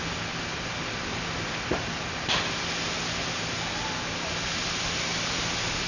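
Burning vehicle workshop giving a steady rushing noise, broken by two sharp cracks about half a second apart near the middle, the second much louder: the small explosions that kept going off inside the burning building.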